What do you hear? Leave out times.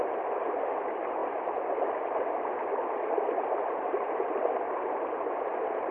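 Small stream flowing over rocks, a steady, even rush of running water.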